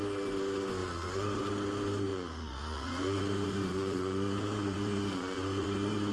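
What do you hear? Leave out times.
Riding lawn mower's gas engine running steadily under load.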